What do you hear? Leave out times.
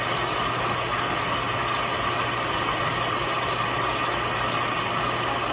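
Steady hum of running aquarium equipment, a constant low drone with an even hiss over it that does not change.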